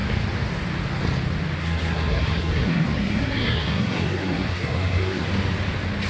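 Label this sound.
traffic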